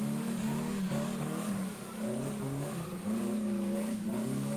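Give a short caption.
Suzuki Jimny off-roader's engine revving hard and easing off again and again while driving through mud.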